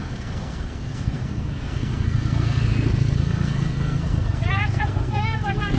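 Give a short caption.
Roadside street ambience.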